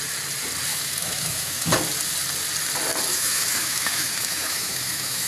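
Sliced onions and tomatoes sizzling in hot oil in a kadai, stirred with a wooden spatula to soften them. A steady frying sizzle runs throughout, with a single knock about one and a half seconds in.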